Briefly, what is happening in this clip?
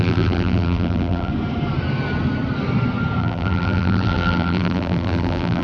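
Steady road traffic passing close by: light trucks, a minivan and motorbikes, their engines and tyres blending into continuous noise.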